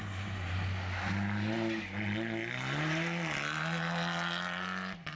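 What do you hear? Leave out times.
Rally car engine passing close by at high revs.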